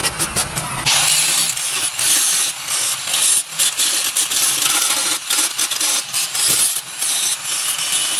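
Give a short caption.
Hand wire brush scrubbing fresh welds on a steel rocker panel in quick strokes.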